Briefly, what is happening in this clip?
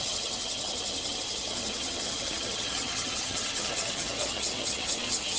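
A chorus of cicadas.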